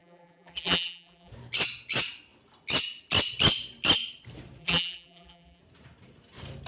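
Conures squawking: about eight loud, harsh screeches in quick succession over some four seconds, then fainter sounds near the end.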